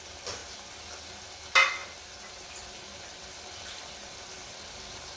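Mutton and masala sizzling steadily as they fry in a pressure cooker, with a sharp knock about one and a half seconds in and a lighter one just before it.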